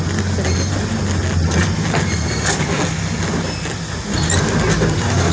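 Steady low engine drone and road noise of a moving road vehicle, heard from inside the cabin, with a few light rattles.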